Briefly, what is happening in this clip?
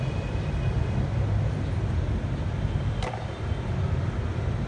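Steady low rumble of background street traffic.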